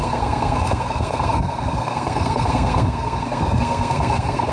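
Small exhaust fan's capacitor-run motor running steadily with its blade fitted and drawing air: a steady whir over an uneven low rumble. The fan has just been wired up and is working.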